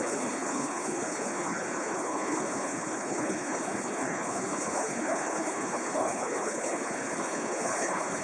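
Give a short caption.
DR class 65.10 steam tank locomotive, standing still, giving off a steady, even hiss of escaping steam.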